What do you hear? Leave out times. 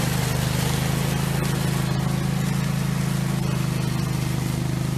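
Orec Rabbit RMK150 ride-on inter-row mower running steadily while its side deck mows grass and dry leaf litter: a constant engine drone under the noise of the cutting.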